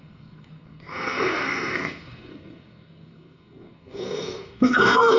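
A long hissing draw through a vape's dripping atomizer, then, after a pause, vapour blown out, followed by loud coughing and wheezing near the end.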